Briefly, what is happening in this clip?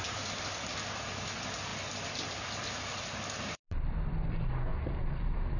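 Heavy rain falling steadily.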